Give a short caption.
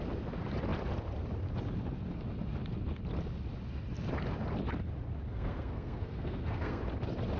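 Steady wind rush buffeting the microphone of a moving scooter's camera, with the scooter's engine running underneath.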